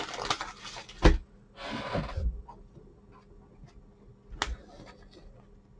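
Trading cards and foil pack wrappers being handled: rustling and crinkling for about three seconds, with a sharp tap about a second in and another near four and a half seconds in.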